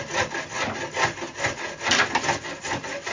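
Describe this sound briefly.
Hacksaw cutting through a fiberglass rod, the core of a LARP sword, in fast back-and-forth strokes. The sawing comes in several runs broken by short pauses.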